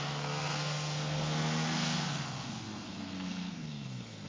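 Powered parachute's engine and pusher propeller running steadily, then falling in pitch and level from about halfway through as the craft comes in to land.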